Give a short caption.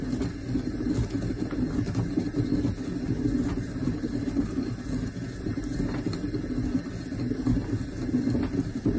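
Pestle grinding sage in a mortar.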